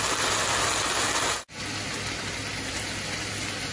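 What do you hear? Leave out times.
Eggplant, sausage slices and shiso leaves sizzling in oil as they are stir-fried in a pan.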